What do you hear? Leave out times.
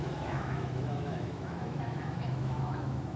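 A steady low mechanical hum with indistinct voices in the background.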